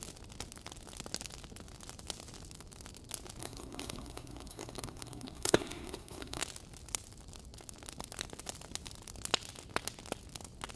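Burning logs crackling in a fireplace: frequent sharp pops and snaps over a steady low rumble, with one much louder pop about five and a half seconds in.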